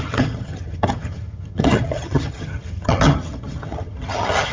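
A taped cardboard shipping box being slit open and its flaps pulled back: a few sharp cardboard knocks and scrapes, then a longer rasping rip of tape and cardboard near the end.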